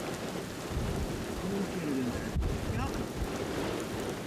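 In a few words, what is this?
thunderstorm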